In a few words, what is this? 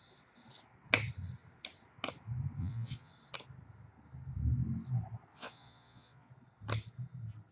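card pack wrapper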